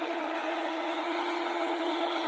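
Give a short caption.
JCB tracked excavator's diesel engine running steadily at working revs while digging and swinging a bucket of soil.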